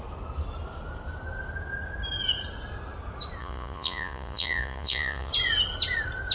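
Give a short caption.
Small birds chirping.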